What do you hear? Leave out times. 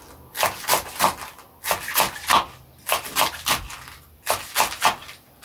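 Kitchen knife slicing through crisp iceberg lettuce on a wooden cutting board.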